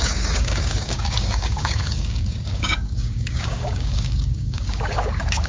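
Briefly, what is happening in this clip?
Shallow water splashing and trickling as someone wades through it.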